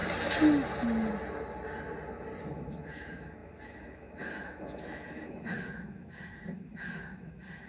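Heavy, rapid breathing in a horror film trailer's soundtrack, about two breaths a second, after a sharp gasp about half a second in.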